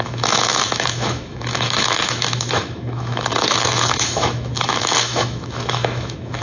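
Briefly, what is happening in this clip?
Thick homemade slime loaded with mix-ins being kneaded, pressed and pulled by hand, giving irregular bursts of crackling and crinkling.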